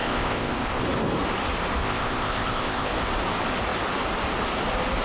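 Heavy rain pouring steadily, a dense hiss. Faintly through it, the motors of an E233-series electric train whine briefly in pitch about a second in as the train begins to pull away.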